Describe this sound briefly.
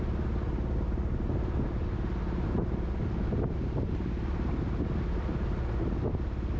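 Boat outboard motor running steadily under way at low speed.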